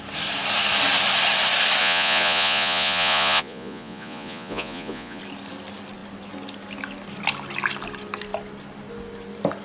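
Cold milk poured into a hot butter-and-flour roux in a pan, giving a loud hiss for about three seconds that cuts off suddenly. Then the milk is stirred in with a silicone spatula, with scattered faint clicks and scrapes against the pan.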